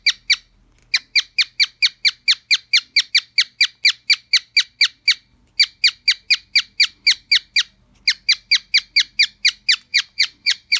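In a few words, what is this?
cockatiel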